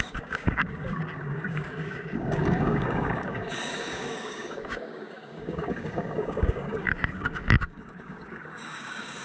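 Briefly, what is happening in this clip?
Scuba diver breathing through a regulator underwater.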